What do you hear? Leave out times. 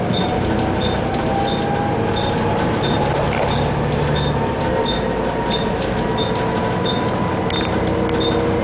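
Double-decker bus heard from inside its upper deck, running along the road with a drivetrain whine that rises slowly in pitch as it gathers speed, over rattles and knocks from the body.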